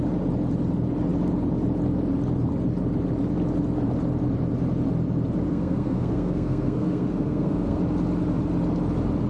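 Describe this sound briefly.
Yamaha jet ski's engine running at steady throttle, a constant droning note that neither revs up nor drops off.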